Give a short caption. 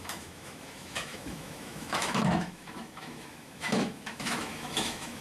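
Knocks and clunks as a wooden cabinet and a plastic canister vacuum cleaner are handled and the vacuum's lid is opened: four louder knocks with some rustling between them.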